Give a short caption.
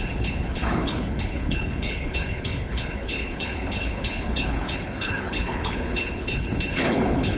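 Freight train of center-beam flatcars rolling through a grade crossing: a steady low rumble of wheels on rail.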